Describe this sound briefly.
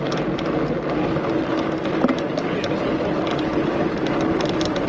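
Fat-tyre bike rolling fast over cobblestones, heard from a camera mounted beside the knobby rear tyre.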